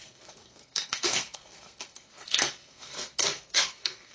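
Shiny gift-wrap paper crinkling and tearing in several bursts as a framed picture is unwrapped by hand.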